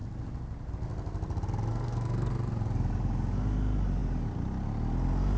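BMW R1250 GS Adventure's boxer-twin engine pulling away from a stop and accelerating. The engine note rises as the bike gathers speed, with a brief dip about halfway through.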